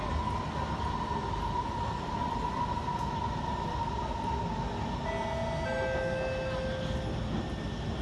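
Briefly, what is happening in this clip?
Kawasaki C151 metro train running, heard from inside the car: a steady low rumble with a whine that rises slightly, holds.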